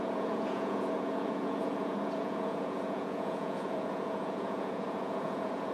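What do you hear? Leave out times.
Steady interior hum of a JR Kyushu 305 series electric train car standing before departure, with several steady tones and no motor whine rising or falling.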